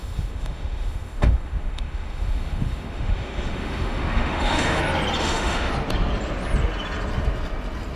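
A vehicle passing by, a rushing noise that builds to its loudest about four and a half seconds in and then fades, with a few faint high squeaks near its peak, over a steady low rumble. A single sharp knock about a second in.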